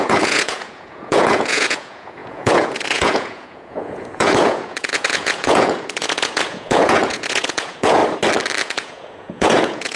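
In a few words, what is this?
fireworks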